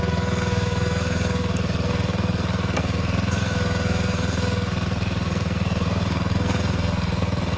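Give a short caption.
Small gas engine of a hydraulic log splitter running steadily as logs are split, with a couple of sharp cracks.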